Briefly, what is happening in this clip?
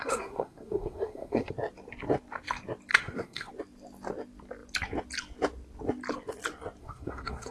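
Close-miked mouth sounds of a man eating spicy Samyang instant noodles: wet chewing and lip smacks throughout.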